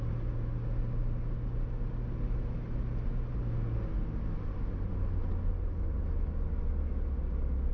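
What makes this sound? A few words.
car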